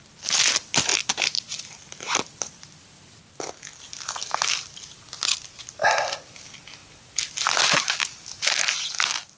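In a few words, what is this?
footsteps in snow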